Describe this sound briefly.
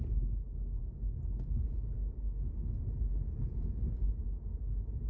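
Steady low rumble of a car on the move, heard from inside the cabin: engine and tyre noise on the road.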